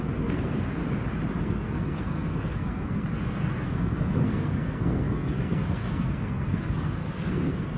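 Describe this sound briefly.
Wind buffeting the microphone: a steady low rumble with small gusts.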